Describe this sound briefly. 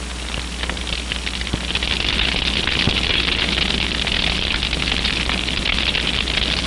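Forest fire crackling.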